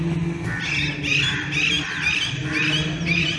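Birds calling outdoors: a run of short, repeated chirps, about two to three a second, starting about half a second in, over a low steady hum.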